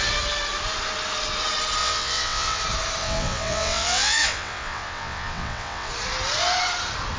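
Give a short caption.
EMAX Hawk 5 five-inch FPV racing quadcopter in flight: the whine of its brushless motors and propellers rises and falls in pitch as the throttle changes.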